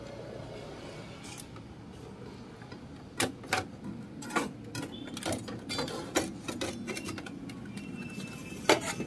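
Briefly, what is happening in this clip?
Scattered clicks and metallic clinks of a screwdriver, screws and a circuit board being handled inside an amplifier's metal chassis as the main amplifier board is unscrewed and lifted out.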